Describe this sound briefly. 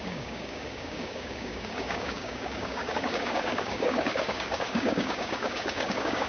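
Shallow mountain stream flowing steadily.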